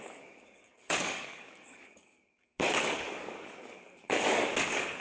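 Aerial fireworks going off: four sharp bangs, the last two close together, each trailing off in a long fading rumble and crackle.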